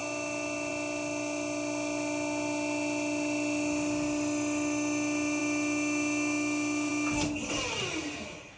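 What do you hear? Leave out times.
C&M downstroke cardboard baler's electric motor and hydraulic pump start abruptly after a few light clicks and run a cycle with a steady hum and whine.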